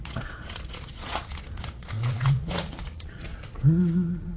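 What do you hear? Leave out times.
Foil wrapper of a Magic: The Gathering collector booster pack crinkling as it is torn open and pulled off the cards.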